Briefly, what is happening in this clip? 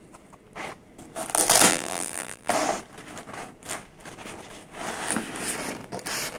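Handling noise from a cloth whistle pouch being opened and a whistle drawn out: short rustles and scrapes of fabric.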